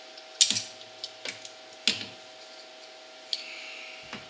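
Exhaust springs being stretched with vice grips and snapped onto the exhaust of a Polaris Sportsman 400 ATV. About five sharp metallic clicks and clanks, the loudest about half a second in, over a faint steady hum.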